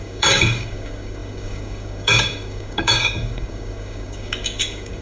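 Metal fork and spoon clinking and scraping against a plate while scooping salad: several sharp clinks, then a few lighter taps near the end.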